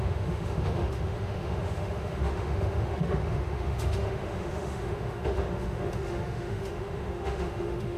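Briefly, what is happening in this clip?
Hitachinaka Seaside Railway KiHa 11 diesel railcar running at speed, heard from inside the car. The diesel drone and rumble are steady under a constant hum, and the wheels click over rail joints at uneven intervals.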